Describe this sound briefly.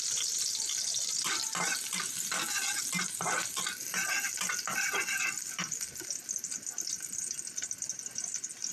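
Chopped garlic sizzling in hot oil in a wok.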